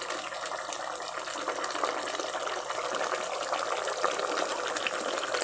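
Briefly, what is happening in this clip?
Pot of pork humba simmering, its sauce bubbling with a faint, steady hiss.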